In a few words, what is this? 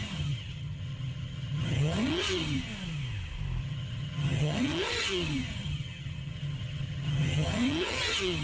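motorcycle exhaust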